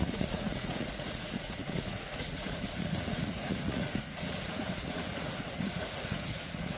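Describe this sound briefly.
Snowboard sliding over snow, heard from a camera on the board: a steady hiss of the base and edges on the snow over a low rumble.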